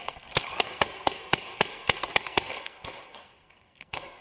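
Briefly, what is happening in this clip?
Paintball markers firing, sharp pops in about five rapid volleys separated by short lulls, with rustling noise between the shots.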